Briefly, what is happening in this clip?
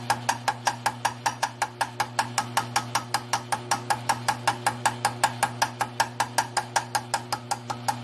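Grizzly G1007 mill/drill running steadily with a 2-flute ball nose end mill cutting metal.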